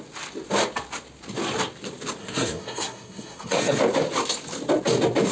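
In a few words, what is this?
plaster scraping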